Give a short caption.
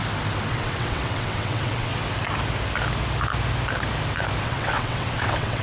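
Steady rush of a small waterfall pouring over a weir.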